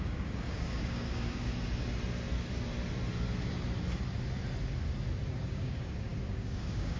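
Steady city road-traffic noise, mostly a low hum of passing engines and tyres.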